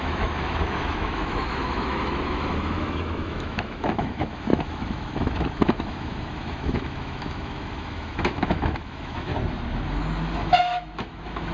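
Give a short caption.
Diesel engine of a Crane Carrier Heil rear-loader garbage truck idling and creeping.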